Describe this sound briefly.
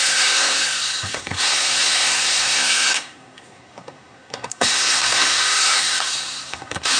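Cordless electric screwdriver backing the screws out of a ThinkPad E550 laptop's bottom case.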